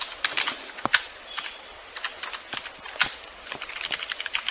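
Computer keyboard being typed on: scattered, irregular key clicks as a command is entered, over a steady background hiss.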